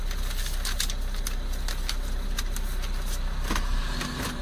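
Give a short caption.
A van's engine idling with a steady low hum, with scattered light clicks and rattles throughout.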